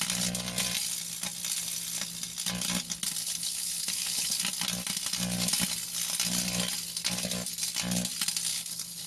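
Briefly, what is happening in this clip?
Electrical arcing and plasma from an AMD Sempron 2200+ CPU being microwaved: loud crackling and sizzling over the low hum of the running microwave oven.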